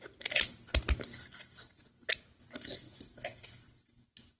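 Gloved hands handling a garden hose and its metal hose clamp: irregular sharp clicks and knocks, the loudest two close together about a second in, with rustling of work gloves between them.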